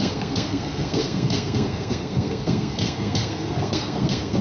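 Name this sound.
train wheels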